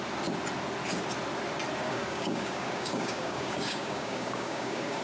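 Chef's knife chopping bell pepper on a plastic cutting board: short sharp knocks about every two-thirds of a second, over a loud steady background rush.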